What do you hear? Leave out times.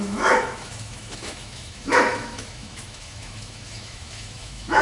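Big dogs barking.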